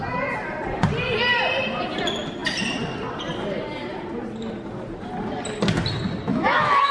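A volleyball is struck several times during a rally, sharp hits off players' arms and hands, amid shouting voices. Near the end the voices swell into cheering as the point is won.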